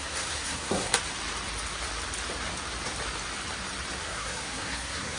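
Steady rain falling and pattering on wet surfaces, with one short click about half a second in.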